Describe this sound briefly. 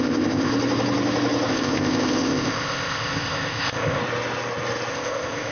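Metal lathe running with its spindle turning a round metal part while a tool in the tool post takes a cut at the bore: a steady machine hum.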